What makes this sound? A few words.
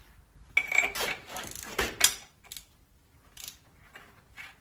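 ratchet wrench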